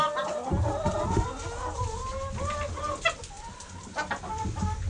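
A flock of laying hens clucking and calling over one another as they crowd around feed being poured. A low rumble runs underneath from about a second in.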